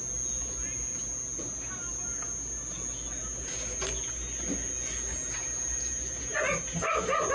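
A steady low hum. About six and a half seconds in, a dog starts barking: a rapid run of short barks, several a second, which are the loudest thing here.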